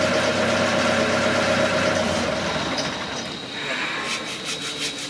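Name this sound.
travel lift engine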